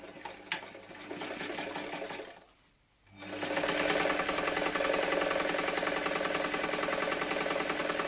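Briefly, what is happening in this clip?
Vintage electric sewing machine stitching in two runs.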